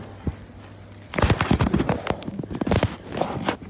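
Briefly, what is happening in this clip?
Handling noise of a phone being moved and rubbed against clothing and carpet.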